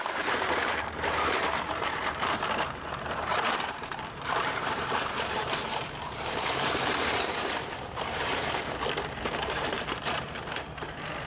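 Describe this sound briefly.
Toy-grade New Bright RC rock crawler's electric motor and gearbox grinding in stop-and-go spurts as the truck climbs over stones, with tyres scraping on rock.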